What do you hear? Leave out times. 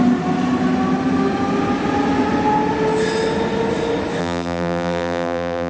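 Swiss electric double-deck train pulling out of a station: its traction drive whines in several parallel tones that rise steadily in pitch as it accelerates, while the sound fades as it draws away.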